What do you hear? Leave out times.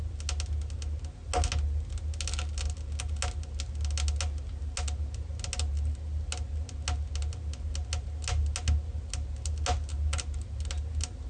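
Log fire burning, crackling with irregular sharp pops, a few of them louder than the rest, over a steady low hum.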